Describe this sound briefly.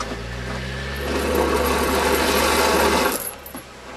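USPS Grumman LLV mail truck stuck in deep snow, its engine revving up in rising pitch as the rear wheels spin.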